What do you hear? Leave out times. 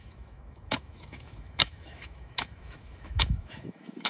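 Long-handled garden hoe chopping into dry soil.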